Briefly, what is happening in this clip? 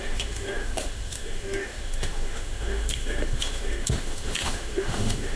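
Close-miked wet chewing and smacking of a mouthful of soft khichuri (rice and lentils), with many short, sharp mouth clicks scattered throughout. Fingers squish the soft rice and lentils as they mix it on a steel plate.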